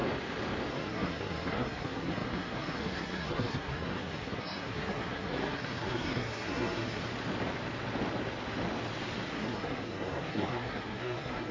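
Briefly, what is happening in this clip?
Motorbike running steadily on the road, its engine hum under a constant rush of wind and road noise, with no breaks.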